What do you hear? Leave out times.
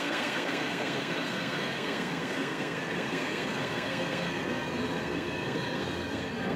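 Freight cars rolling past on the rails: a steady rumble of steel wheels with clickety-clack and a steady high wheel squeal.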